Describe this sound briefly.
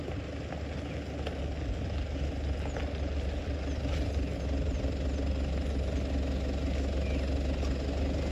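A vehicle engine running with a steady low rumble that grows gradually louder.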